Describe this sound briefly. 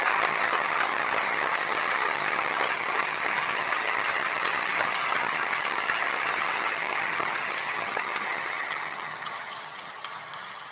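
Audience applauding.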